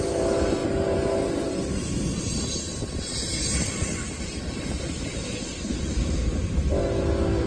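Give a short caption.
Diesel freight locomotive air horn sounding the grade-crossing signal, two long blasts, one short and one long, over the steady rumble and clickety-clack of freight cars rolling past.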